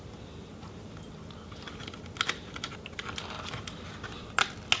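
Light, scattered clicks and taps of a small screwdriver and fingers handling a laptop's plastic palm rest frame, with two sharper clicks near the end as the screwdriver goes onto a small screw.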